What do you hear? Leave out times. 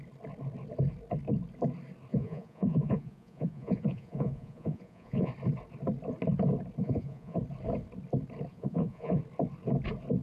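Double-bladed kayak paddle dipping and pulling through choppy water, with irregular splashes and water slapping against the hull of a sit-on-top kayak.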